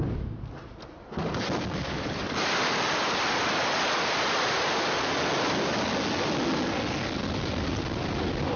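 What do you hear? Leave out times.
Topol-M intercontinental ballistic missile launching.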